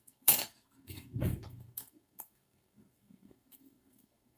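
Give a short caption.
Metal tweezers clicking and scraping against the edge of an adhesive-backed diamond painting canvas in its frame.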